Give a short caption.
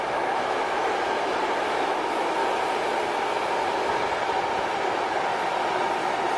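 A container freight train behind a Siemens Eurosprinter ES 64 F4 electric locomotive rolls past close by. Its loaded container flat wagons make a steady, even rolling noise of wheels on rails, with no distinct knocks.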